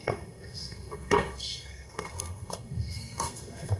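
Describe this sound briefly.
Hard kitchen utensil knocking and tapping on a plate as chopped onion is gathered up.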